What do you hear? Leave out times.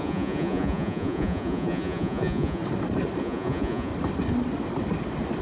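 Train running on jointed track: wheels clicking over the rail joints over a steady rumble.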